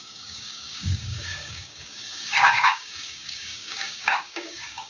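Noodles frying and sizzling in a pan while being stirred with a spoon, with a few louder scrapes of the spoon against the pan about halfway through and again near the end. The sound cuts off suddenly just before the end.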